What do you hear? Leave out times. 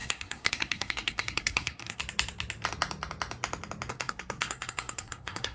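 Typing on a fully foamed TN80 mechanical keyboard with factory-lubed Leobog Greywood V3 linear switches.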